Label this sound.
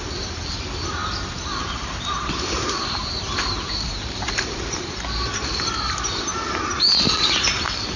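birds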